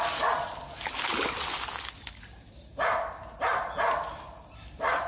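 A hooked tambaqui splashing and sloshing at the surface close to the bank as it is fought in on rod and line. Over it, an animal gives about five short calls, about a second apart.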